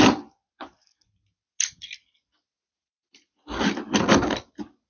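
Corrugated cardboard shipping box being torn and pried open at its end flap: bursts of crackling and tearing, a short one at the start, a few faint ones, and a longer one near the end.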